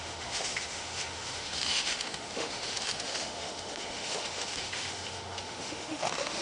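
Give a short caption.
Hands pressing and patting a mound of crumbly wet mix into a volcano shape: scattered crackles and short rustling bursts.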